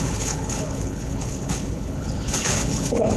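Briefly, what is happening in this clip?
Plastic grocery bag rustling and crinkling as it is pulled open by hand.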